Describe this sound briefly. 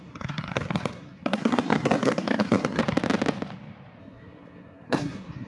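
Closing barrage of a Japanese starmine fireworks display.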